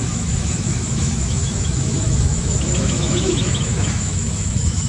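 Steady high-pitched trilling of an insect chorus, crickets or similar, over a constant low background rumble.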